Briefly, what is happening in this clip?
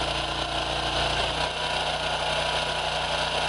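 Engine of a homemade firewood splitter running steadily, with a few short knocks as log rounds are forced through its star-shaped wedge and split into several pieces.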